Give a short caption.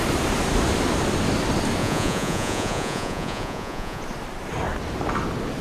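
Whitewater rapids rushing and splashing close around a kayak as it runs a river rapid: a loud, steady roar of turbulent water.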